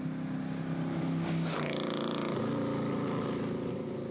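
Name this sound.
sports car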